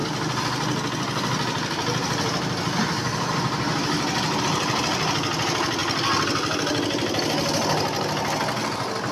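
Portable concrete mixer's small single-cylinder diesel engine running steadily, with a rapid even beat.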